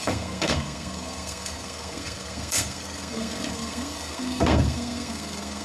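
A long tailor's ruler handled and set down on a cloth-covered cutting table: a few light clacks, then a louder knock about four and a half seconds in as it is laid flat on the fabric.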